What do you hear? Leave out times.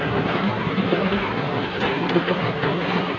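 A steady, even hiss like heavy rain, holding at the same level throughout.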